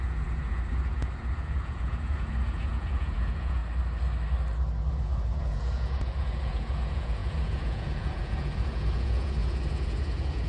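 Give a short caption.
Two CSX GE AC4400CW diesel-electric locomotives passing close by, their engines running under a steady heavy rumble.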